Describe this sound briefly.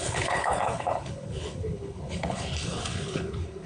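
Ginger being cut on a boti, a curved blade fixed upright on a wooden base: a few sharp knocks and clinks.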